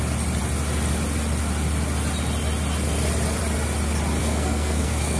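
A steady low mechanical hum and rumble, unchanging throughout, with no distinct knocks or clicks.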